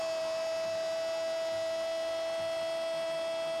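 TV football commentator's long drawn-out 'gol' shout, held on one steady pitch for about four seconds, calling a goal just scored.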